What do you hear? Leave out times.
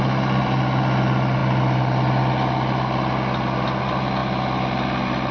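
Mahindra Arjun Novo 605 tractor's diesel engine running steadily under heavy load as it drags a 9×9 disc harrow slowly in a low gear.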